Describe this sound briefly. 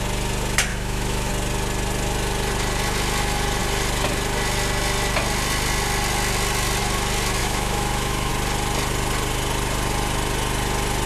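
EGN EG360 stand-on tracked mini skid steer's engine running steadily as the machine creeps down the trailer ramps.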